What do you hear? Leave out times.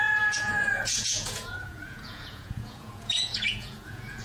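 Caged budgerigars and other small parrots chirping: a scatter of short, sharp high chirps.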